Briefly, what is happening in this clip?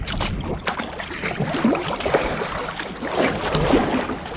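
Sea kayak paddle strokes splashing and water rushing along the hull as the kayak is paddled hard, with a steady low rumble of wind on the microphone.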